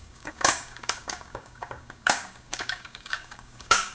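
Red plastic casing of a Parallax Scribbler 2 robot being pressed back together by hand: a run of sharp plastic clicks and knocks, with three louder snaps about a second and a half apart, as the shell parts snap into place.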